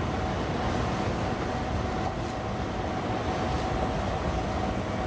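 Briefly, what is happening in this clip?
JR Kyushu KiHa 125 diesel railcar set running slowly into a station platform: a steady rumble of its engine and wheels on the rails.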